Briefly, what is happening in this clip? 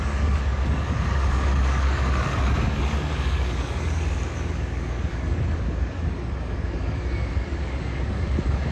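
Farm tractors' engines running as the tractors drive past one after another.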